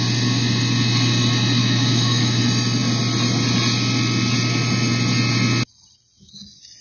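Bench grinder-type wheel spinning with the santoku's edge held against it for sharpening: a steady motor hum under a high hiss from the wheel on the steel. The hum cuts off suddenly about six seconds in, followed by a few faint strokes of the blade on a leather strop.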